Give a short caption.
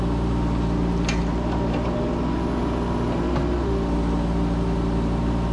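Mini excavator engine running steadily.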